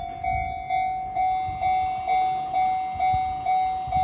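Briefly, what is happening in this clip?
Railway level crossing warning bell ringing.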